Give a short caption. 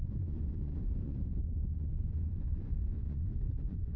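Steady wind rush buffeting the microphone on a moving motorcycle, with the 2004 Honda VFR800 Interceptor's V4 engine running beneath it.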